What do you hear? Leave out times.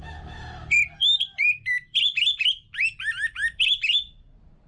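Orange-headed thrush singing in six loud bursts of quick, high notes.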